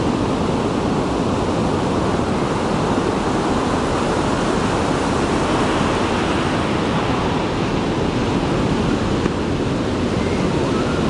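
Steady rush of ocean waves breaking into whitewater, with a low wind rumble on the microphone.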